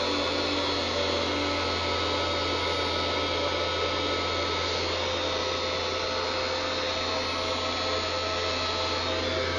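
Handheld Master heat gun running steadily, its fan motor blowing hot air with an even whir and a constant hum, aimed at a vinyl floor tile to soften it and its adhesive for peeling.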